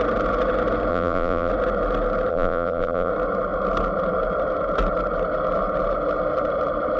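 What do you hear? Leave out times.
Motorcycle engine running at a steady speed while riding, with a constant even drone.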